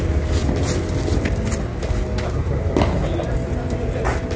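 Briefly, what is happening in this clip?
Outdoor background of a steady low rumble with a faint hum, broken by a few short, sharp knocks.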